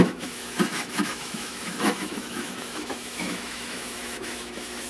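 A rag wet with mineral spirits rubbed over the sanded wooden top of a Philco 38-62 radio cabinet, in a series of short wiping strokes, the first the loudest.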